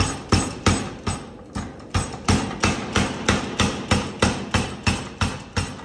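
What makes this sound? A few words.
power hammer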